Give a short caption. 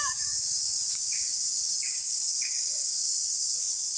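Steady high-pitched drone of insects in the forest.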